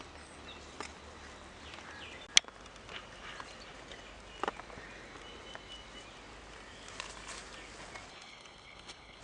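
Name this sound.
ladle on wok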